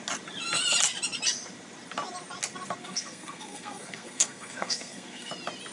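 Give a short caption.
Kitchen knife knocking and pressing on a wooden cutting board in scattered strokes as garlic cloves are crushed and chopped.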